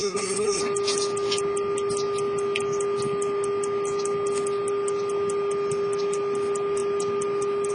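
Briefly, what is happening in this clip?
1744 English verge-escapement pocket watch movement ticking in rapid, even beats over a steady hum.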